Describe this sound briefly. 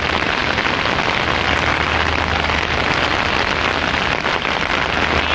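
Steady rain falling, a dense, even hiss with no break, over a faint low steady hum.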